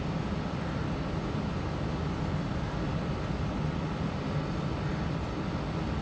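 Steady background noise: an even, continuous rush with a low hum underneath and no distinct events.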